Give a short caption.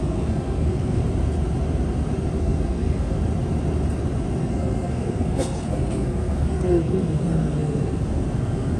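Steady low rumble of a bus's engine and tyres on the road, heard from inside the passenger cabin while it drives along.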